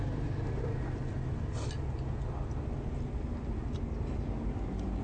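Steady low rumble of road traffic, with a short hissing slurp of phở noodles about one and a half seconds in and a few faint clicks of chopsticks and bowls.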